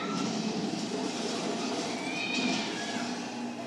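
Film soundtrack played through a television: a brief rising cry right at the start, then a loud, steady rushing rumble.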